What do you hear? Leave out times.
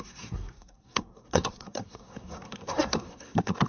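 Razor blade slicing and scraping through the rubber insulation pad around a car's airbag controller, in irregular strokes with rustling and clicking from hands and wiring.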